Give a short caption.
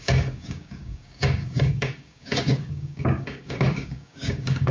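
A hand carving chisel paring shavings from the rim of a wooden bowl.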